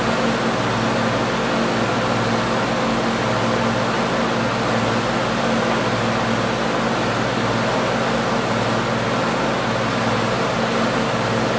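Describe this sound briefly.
Tractor engine running at a steady speed, an unchanging low hum with no revving.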